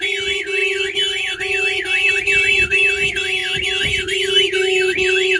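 Starline S9 car alarm siren warbling rapidly up and down, about four sweeps a second, together with the car's horn sounding steadily underneath, both set off because the alarm cannot detect its driver-recognition tag.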